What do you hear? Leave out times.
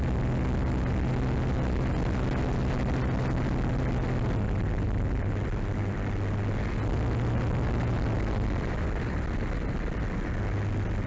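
Scale RC Drifter ultralight model's motor and propeller running steadily in flight, heard from the tail with a rush of wind over the camera.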